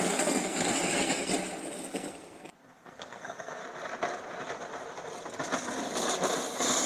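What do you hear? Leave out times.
Unpowered gravity-racing carts rolling fast downhill on asphalt past the camera, their wheels giving a rushing rumble that builds and fades with each pass. Four such passes, each cut off suddenly by the next.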